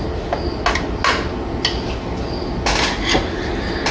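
Several small sharp clicks and taps of a Torx screwdriver against the screws and metal flat-cable clamp on an instrument housing, the loudest about a second in. About three seconds in come a couple of short scuffs as the housing is handled and turned.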